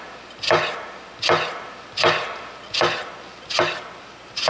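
Kitchen knife slicing a lemon into rounds on a wooden cutting board: a steady run of cuts about three-quarters of a second apart, each ending in a sharp knock of the blade on the board.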